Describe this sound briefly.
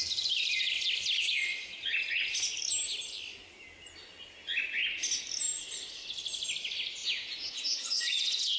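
Several birds chirping and twittering in quick, falling chirps.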